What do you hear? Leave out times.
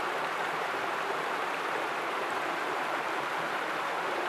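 Small waterfall cascading over stepped rock ledges.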